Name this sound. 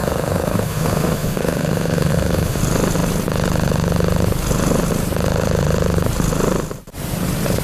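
cat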